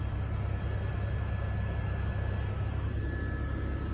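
Helicopter cabin noise in flight: a loud, steady low drone from the rotor and engine, with a thin, steady high whine over it.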